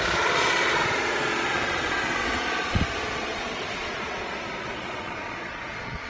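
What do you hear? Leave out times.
Small gas-turbine engine of a radio-controlled model jet on low flybys.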